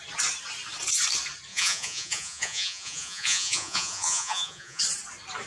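Macaques swimming and paddling in a pool, their strokes making irregular small splashes and slaps on the water, a few every second.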